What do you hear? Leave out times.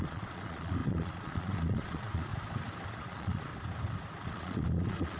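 Wind buffeting the microphone in irregular low gusts over choppy sea, with a steady mechanical hum underneath.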